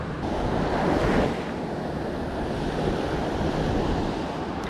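Surf breaking and washing up a sandy beach, with wind buffeting the microphone. The wash swells up about a second in.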